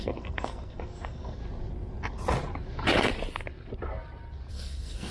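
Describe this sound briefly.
Brown paper bag of green coffee beans being handled and crinkled close to the microphone.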